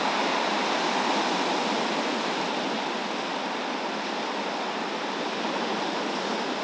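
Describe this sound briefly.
Big ocean waves surging and breaking on a shore of volcanic rock and sand, with wind.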